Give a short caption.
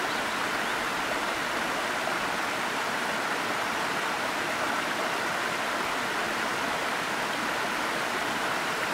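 Waterfalls pouring into a pool: a steady, unbroken rush of falling and splashing water.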